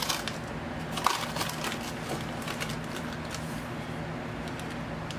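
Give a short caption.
A cardboard vinyl-record mailer being handled and cut open with scissors.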